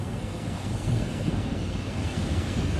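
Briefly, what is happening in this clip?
A two-car Tatra tram approaches and passes close by, its wheels rumbling on the rails.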